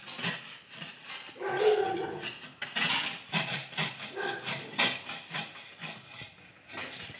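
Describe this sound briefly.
A knife scraping and clicking against a plate while cutting cubes of mango flesh off the peel, in quick irregular strokes.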